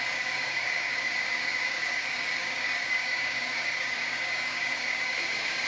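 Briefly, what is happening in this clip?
A few sharp knocks and clicks.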